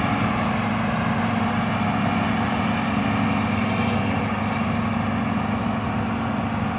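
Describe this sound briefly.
Self-propelled windrower's diesel engine running steadily as it cuts guinea grass, slowly growing quieter as it moves away.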